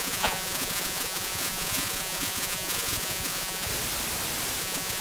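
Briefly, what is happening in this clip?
Steady hiss of room tone and recording noise during a silent prayer.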